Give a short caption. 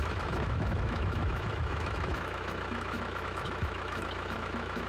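Mini tractor running steadily.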